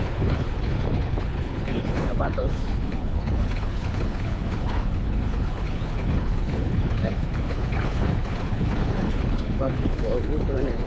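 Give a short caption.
A passenger minibus driving through town: a steady low rumble of engine and road noise, with wind buffeting the microphone at the open window. Short snatches of voices come through a few times.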